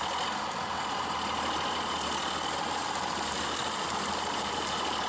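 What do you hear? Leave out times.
A John Deere 7510 tractor's 6068 six-cylinder diesel running steadily as the tractor drives slowly in a turn, with a steady high whine over the engine. The tractor is listed as having rear drive-train noise.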